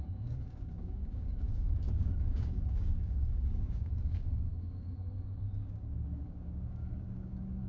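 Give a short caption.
Scania Higer Fencer F1 Integral electric bus driving.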